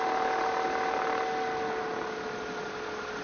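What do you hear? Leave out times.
Pipistrel Velis Electro's electric motor and propeller running at taxi power: a steady whine of several tones.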